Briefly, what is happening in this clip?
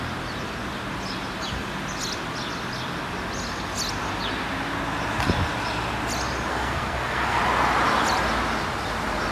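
Outdoor ambience: small birds chirping over and over above a steady low mechanical hum.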